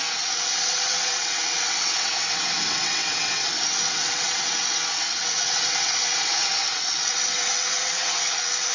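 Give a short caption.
Angle grinder with a sanding disc grinding a steel knife blade. In the first part the work comes in strokes, the motor's whine dipping and recovering as the disc is pressed on and lifted.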